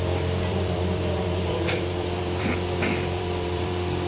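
Steady machine hum in a commercial kitchen, low and even, with several fixed tones in it, as from a motor-driven fan or blower. A few short clicks come about two and three seconds in.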